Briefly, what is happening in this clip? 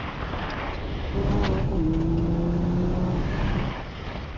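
Nissan GT-R R35 twin-turbo V6 accelerating hard, heard from inside the cabin: four pulls in which the engine note climbs and drops back at each gear change. Between the pulls there is a steady rushing of wind and tyre noise from a mountain bike running fast down a dirt trail.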